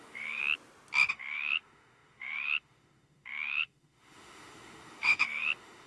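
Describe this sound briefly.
Frog calling.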